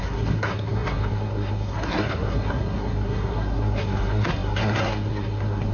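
JCB backhoe loader's diesel engine running steadily while its backhoe bucket works the uprooted tree's root ball, with several sharp knocks. The loudest knocks come about one and a half seconds in and again around four seconds in.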